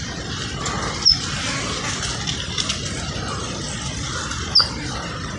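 A sparrow giving two short, high chirps about three and a half seconds apart, over faint background noise.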